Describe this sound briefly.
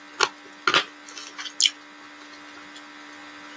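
About a dozen short, sharp clicks and taps at irregular intervals close to the microphone.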